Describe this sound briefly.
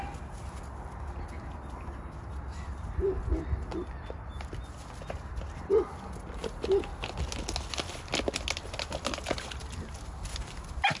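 A few short, sharp animal calls spread over the stretch.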